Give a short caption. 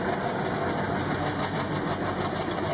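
Two-stroke EMD 710 diesel engine of a WDG-4 (EMD GT46MAC) locomotive running steadily, with a fast, even engine pulse.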